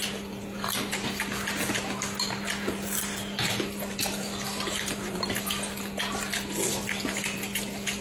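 Eating sounds of two people having noodles: chewing and many small clicks of chopsticks against a plate and a stainless steel bowl, scattered irregularly, over a steady low hum.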